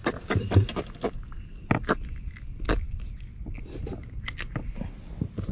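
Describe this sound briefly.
Irregular knocks, taps and rustles from unhooking a small silvery fish (kulu-kulu) by hand on a fiberglass skiff's deck, with the landing net alongside. A steady high insect drone runs underneath.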